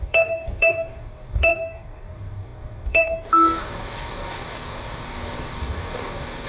Japan, Tokyo, Shibuya, Jingumae, ６丁目 - cash machine
recorded with tascam dr-100 and binaural okm
Shibuya, Jingumae, ６丁目３０−１, 9 September 2011